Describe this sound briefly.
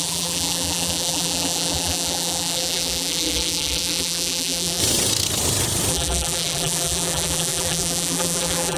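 Minibike engine running as it rides along, its pitch rising and falling with the throttle a couple of times.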